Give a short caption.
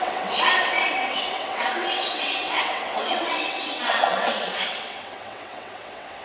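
Orange-striped Chuo Line rapid train, a JR East E233 series electric train, passing through the station at speed without stopping.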